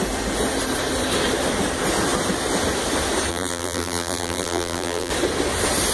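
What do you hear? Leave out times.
Freight cars of a passing train rolling by at close range.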